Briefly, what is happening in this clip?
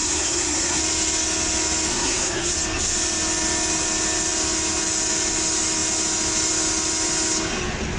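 Hitachi HBU-20 diesel-electric locomotive under way.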